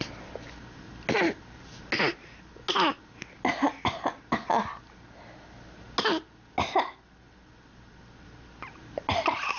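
A baby coughing over and over: about a dozen short coughs in small clusters with pauses between them. They are play coughs made for attention, not the coughs of an illness.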